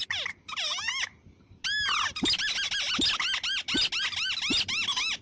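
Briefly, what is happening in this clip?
Recorded lure calls of rails and crakes (mandar, tikusan and sintar), mixed together.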